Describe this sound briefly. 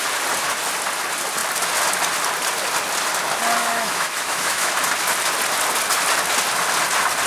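Steady rain falling, an even, dense hiss of drops that holds throughout.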